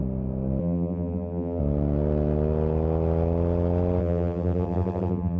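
BMW R nineT's boxer twin accelerating in one gear, its note climbing steadily for about five seconds and getting louder. Near the end the throttle is shut and the note drops suddenly.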